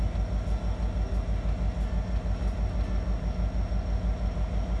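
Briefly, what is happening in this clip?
BNSF diesel freight locomotives rolling slowly past, their engines running with a steady, loud low rumble and a regular pulsing beat.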